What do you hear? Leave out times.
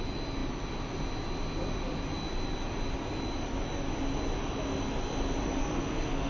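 XPE foam production line running: a loud, steady machinery hum and whir with a few thin steady whining tones.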